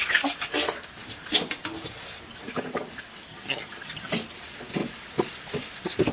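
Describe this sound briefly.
Eating by hand: fingers squishing rice in water-rice in steel bowls, with chewing and lip smacks, heard as many short, irregular wet clicks and squelches.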